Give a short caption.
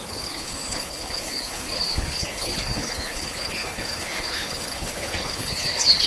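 Insects chirring steadily at a high pitch.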